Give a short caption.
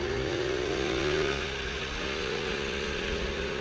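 The 110cc quad's small single-cylinder engine runs at a steady speed under throttle.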